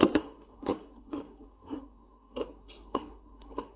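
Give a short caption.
A lump of white chalk being bitten and chewed.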